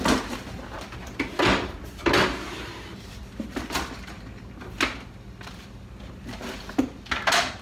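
Two large tote bags being carried and set down on a kitchen counter: a series of knocks and rustles, loudest about one and a half seconds in, again just under a second later, and near the end.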